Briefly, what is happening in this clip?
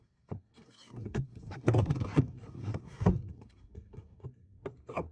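Extended scooter battery being lowered into its under-seat compartment.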